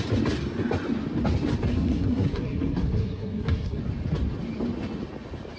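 Jan Shatabdi express train running, its wheels clattering over rail joints with a steady rumble and irregular sharp clicks, heard aboard the train. The clatter eases off a little near the end.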